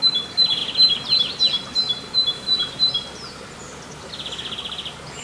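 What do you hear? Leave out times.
Songbirds singing over the faint steady murmur of a small forest stream.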